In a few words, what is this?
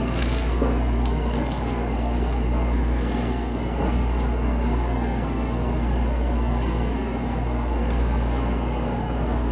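machine hum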